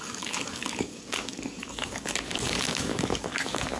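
Chewing of soft sour strawberry candy strings: small, wet clicks scattered through, thicker in the second half, with light crinkling of the plastic candy bag.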